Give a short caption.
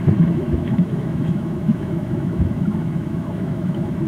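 Muffled underwater sound of a swimming pool: a steady low rumble of water churned by swimmers' strokes and kicks, with a few dull thuds.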